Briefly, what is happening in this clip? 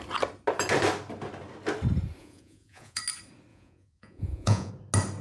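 Hammer tapping on the steel rock shaft of a John Deere 3038e rock shaft valve manifold to drive it back down into a housing where it is stuck hard.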